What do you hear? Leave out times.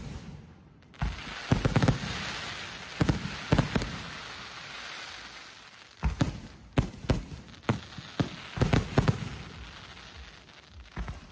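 Aerial firework shells bursting in rapid volleys of sharp bangs, with long stretches of hissing from the falling sparks between the volleys.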